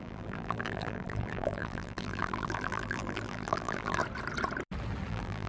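Water pouring from the spout of a stainless steel water jug into metal camping mugs, a steady splashing trickle that cuts off abruptly near the end.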